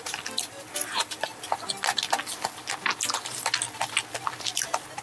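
Close-miked eating sounds of a blueberry cream cake: irregular sharp wet mouth clicks and chewing, with a metal fork digging into the soft cake in its plastic cup.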